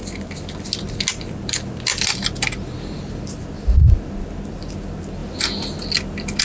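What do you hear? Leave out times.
Small clicks, taps and scrapes of the plastic shell and internal parts of a ROCCAT Kain 202 mouse and a small screwdriver being handled during reassembly.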